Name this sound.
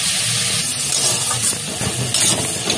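frying pan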